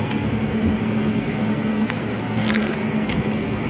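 A few short scrapes of a match struck against the striker strip of a matchbox, over a steady low hum.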